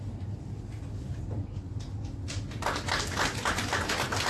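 An audience clapping, starting about halfway through: brisk, fairly even handclaps, about six a second, over a low steady room hum.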